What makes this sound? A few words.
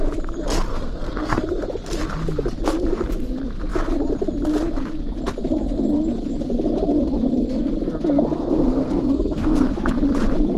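pigeons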